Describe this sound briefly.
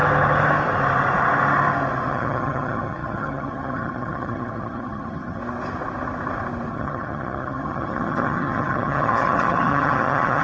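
A Freightliner Cascadia 113 day-cab tractor's diesel engine running as the truck drives slowly around a gravel lot. It grows louder and fades as the truck comes nearer and moves away.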